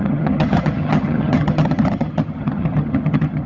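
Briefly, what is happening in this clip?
Aerial fireworks shells bursting in rapid succession: a dense, continuous barrage of booms and crackling.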